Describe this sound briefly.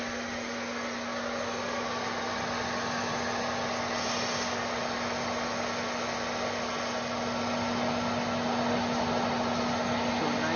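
A 2200 W hair dryer running steadily with a constant hum while it draws about 2.5 kW, a heavy load on a 24 V LiFePO4 battery bank through a hybrid inverter.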